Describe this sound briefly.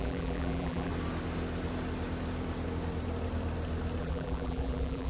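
Tractor-powered wheat thresher running steadily under load: a constant low engine drone and the whirr of the spinning thresher drum as it chops wheat straw and blows out chaff.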